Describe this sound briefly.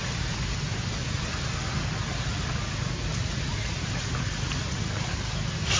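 Steady outdoor background noise, an even hiss over a low rumble.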